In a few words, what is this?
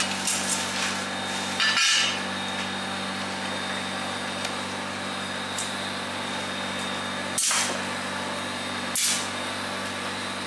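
kebab skewers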